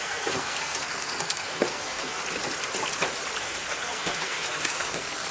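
Trout crowded in a net at the surface of a fish-farm channel, making a steady patter of many small splashes over the hiss of running water.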